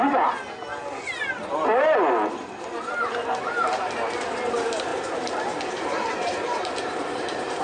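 Men shouting and calling out, with a long falling yell about one and a half seconds in, followed by the steady murmur of a large outdoor crowd.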